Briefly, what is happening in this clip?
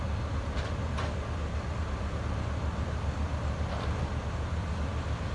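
Steady low rumble of a truck engine running.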